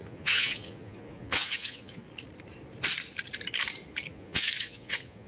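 Boots stamping on a broken plastic toy remote-control car on concrete: a handful of sharp, crackling plastic crunches, spaced about a second or more apart, with smaller clicks of scattering fragments between them.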